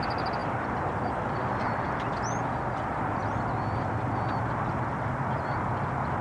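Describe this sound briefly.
Steady rushing background noise with faint calls from perched songbirds above it.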